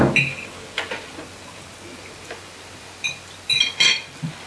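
A fork clinking and tapping against a plate while someone eats: scattered short clinks with a brief ring, one soon after the start and a louder cluster about three and a half seconds in.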